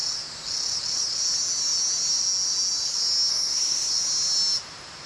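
Cicada singing: a high buzz in short pulses that merge into one unbroken drone, cutting off suddenly about four and a half seconds in.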